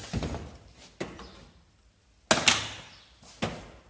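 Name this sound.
drill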